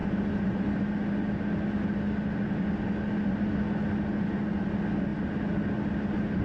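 Steady in-cabin road noise of a car cruising at highway speed: tyre and engine drone with a constant low hum, sped up to double speed.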